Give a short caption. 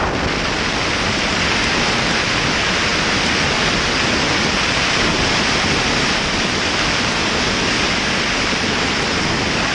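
Heavy wind noise on the microphone of a moving motorcycle at road speed: a steady rush that masks almost everything else.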